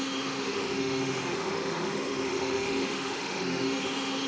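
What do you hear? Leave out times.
Ecovacs Deebot T9 robot vacuum cleaning a rug: its suction fan and motors run with a steady hum and a faint high whine.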